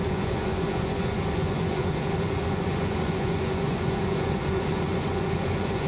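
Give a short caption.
G class diesel-electric locomotive running along the line, first heard out of an open cab window, with wind buffeting the microphone over the engine's rumble.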